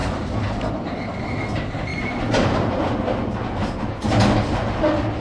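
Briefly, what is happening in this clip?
Garage door opener running as the sectional garage door travels along its tracks.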